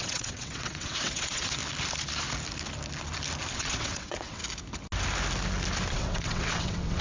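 Dry leaves, twigs and pine needles rustling and crackling as a gloved hand picks winter chanterelles from the forest floor. About four and a half seconds in, a steady low rumble starts abruptly and carries on.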